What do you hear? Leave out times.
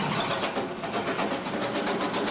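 Rock crusher preparing ore samples in an assay lab, running loud and steady with a fast, even rattling pulse as the rock is broken up.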